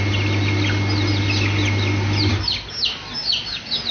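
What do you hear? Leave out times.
Young bantam chicks peeping: many short, high, falling peeps in quick runs.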